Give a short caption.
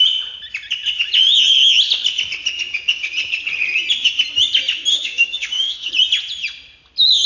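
Bird imitation whistled with the mouth: a fast run of high chirps, trills and warbling pitch glides.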